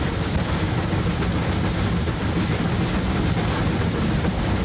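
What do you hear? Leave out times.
Rebuilt SR Merchant Navy class three-cylinder Pacific steam locomotive working a train, heard close up from the open front window of the train: a loud, dense, steady wash of exhaust, wheel and wind noise with a low hum underneath and faint irregular knocks.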